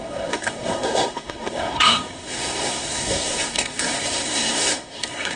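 Eggs being cracked against the rim of a stainless steel pot: light clicks, then one sharp knock with a short metallic ring about one and a half seconds in.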